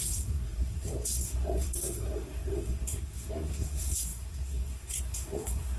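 Light metallic clicks and small jingles of a steel wire puzzle and its little chain being handled, scattered irregularly about a second apart, over a steady low hum.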